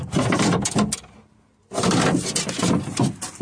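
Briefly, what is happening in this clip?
A car's manual window regulator clattering and scraping against the metal inner door shell as it is manoeuvred out through the access hole.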